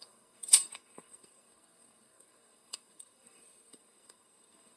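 Close-miked eating sounds: one sharp crunching bite about three-quarters of a second in, then a few faint chewing clicks.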